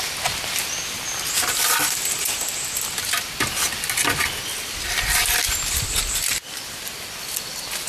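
Irregular light clicks, taps and rustles, with a louder stretch of rustling about five seconds in, then an abrupt drop to a quieter background about six and a half seconds in.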